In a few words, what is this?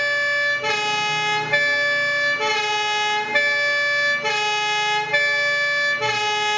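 fire truck siren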